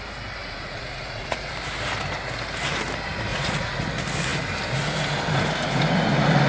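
Petrol 3.0 V6 engine of a lifted Mitsubishi Delica running under load as the van drives up a snowy track, growing steadily louder as it approaches.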